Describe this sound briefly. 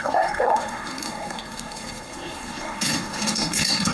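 Wet metal bicycle parts being handled and washed in a plastic basket.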